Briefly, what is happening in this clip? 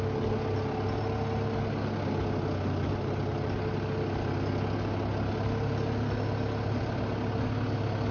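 Kubota M9540 tractor's diesel engine running steadily while driving and pushing soil.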